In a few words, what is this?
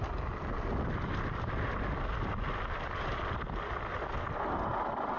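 wind noise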